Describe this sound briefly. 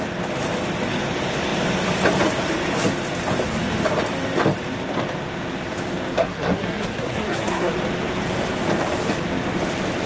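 Hyundai HX300L tracked excavator's diesel engine running steadily under load, with frequent knocks and clatter of broken concrete and brick as its grapple digs into and sorts a rubble pile.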